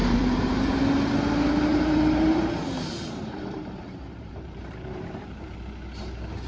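Mack MR garbage truck's diesel engine pulling the truck forward, its pitch rising steadily for about three seconds, then an air-brake hiss as it stops. After that the engine idles with a low rumble, and a sharp clatter comes near the end as a trash can is emptied into the rear hopper.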